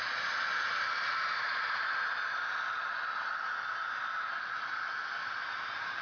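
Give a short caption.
HO-scale model train rolling past on its track, a steady whirring hiss that swells a little as the trailing locomotive goes by.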